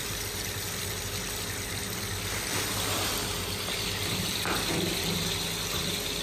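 Granulated sugar pouring in a thin steady stream from a plastic bag into a plastic tub of water, a soft continuous hiss as it goes in to be dissolved. One sharp click about two-thirds of the way through.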